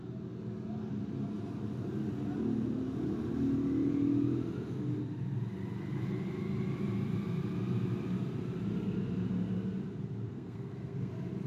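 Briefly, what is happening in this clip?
Road traffic noise: a steady low rumble of passing engines.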